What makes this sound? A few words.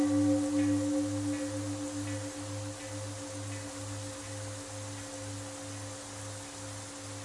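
singing bowl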